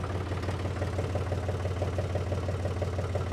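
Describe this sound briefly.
Compact utility tractor's engine running steadily near idle, its level stepping up and down a few times as it is throttled while the front loader's forks lift and carry a load.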